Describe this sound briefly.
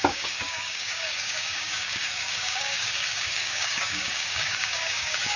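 Potato and raw banana pieces sizzling in hot oil in a metal kadai while a spatula stirs them, scraping and knocking against the pan.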